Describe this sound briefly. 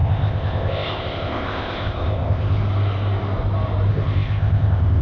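Fairchild Swearingen SA-226's twin Garrett TPE331 turboprops at takeoff power during the takeoff roll.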